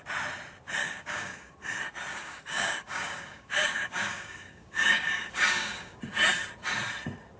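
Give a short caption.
A woman's ragged, labored breathing: quick, uneven gasping breaths in and out, in pain and distress from serious injury.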